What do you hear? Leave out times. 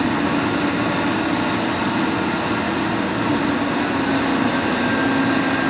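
Caterpillar 330 hydraulic excavator's diesel engine running steadily under load as the machine works a heavy concrete block.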